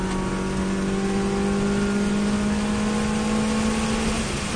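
2014 Suzuki Swift Sport's 1.6-litre four-cylinder, with aftermarket intake, headers and cat-back exhaust, heard from inside the cabin under hard acceleration, its note climbing slowly in pitch with tyre and road noise underneath. Near the end the note breaks off and drops as the driver changes up a gear.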